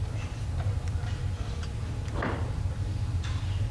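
Steady low room hum with a few faint, irregular clicks and one sharper click about two and a half seconds in.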